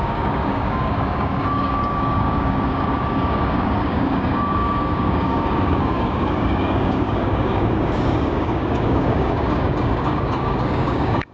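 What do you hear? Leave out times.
Diesel-hauled passenger train passing close by.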